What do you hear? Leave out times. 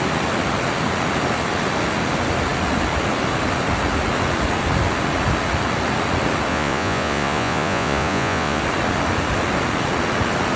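Steady, even rush of river water spilling over a weir as white water.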